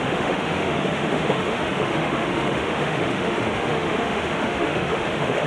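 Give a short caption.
Shallow rocky river rushing over boulders and small rapids: a steady, even rush of water that does not change.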